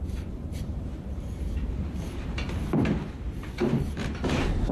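Straight razor scraping through lathered stubble in a few short strokes in the second half, after a quiet stretch.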